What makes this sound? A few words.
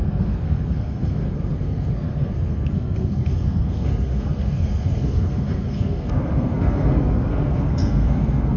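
train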